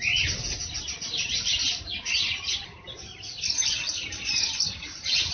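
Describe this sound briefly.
Caged red avadavats (strawberry finches) chirping: a continuous stream of quick, high-pitched chirps and twitters.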